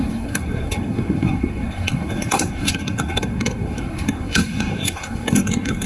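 Light plastic clicks and taps from a Mercedes-Benz W166 rear AC vent grille as its louvres and a repair-kit part are worked into place by fingers and a small screwdriver. There are two sharper snaps, about two and a half and four and a half seconds in, and the second is the loudest.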